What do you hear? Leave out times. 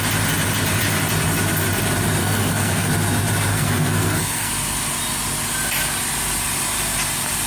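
Polarizer film laminating machine running as its roller carriage travels across an LCD panel.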